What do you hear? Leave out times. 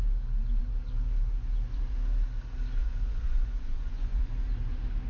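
Steady low rumble of wind buffeting and tyre noise picked up by a bicycle-mounted GoPro as the bike rolls along the street.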